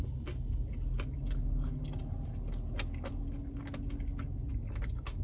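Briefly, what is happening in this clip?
A person biting into and chewing a sub sandwich, with many small mouth clicks scattered throughout.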